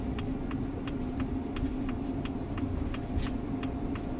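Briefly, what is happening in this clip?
A steady low rumble with a constant hum, under a fast, even ticking and scattered sharp chirps from a large flock of small birds swarming overhead.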